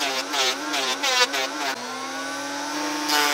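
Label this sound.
thickness planer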